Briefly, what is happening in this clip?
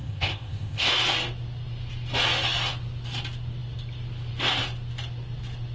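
Steel plates being handled, flipped and slid on a steel welding table.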